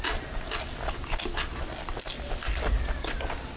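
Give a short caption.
Close-miked eating with the hands: chewing, lip smacks and many short, wet mouth clicks as two people eat meat curry and rice.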